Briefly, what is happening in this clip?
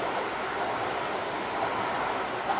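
Kyoto Municipal Subway 20 series electric train running, heard from inside the car: a steady rush of wheels on rail with a few faint clicks from rail joints.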